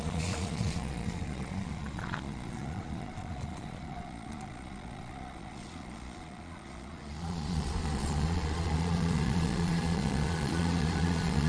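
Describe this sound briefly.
A Northern Class 195 diesel multiple unit pulling away and fading.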